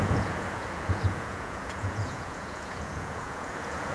Ponte della Becca (PV), Italy - Under the bridge
The sound of passing cars recorded close to one of the bridge pillars .
Linarolo, Province of Pavia, Italy, 21 October 2012